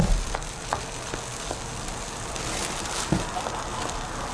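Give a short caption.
Melted butter sizzling on a hot flat griddle, with a few low thumps as slices of white bread are laid down on it.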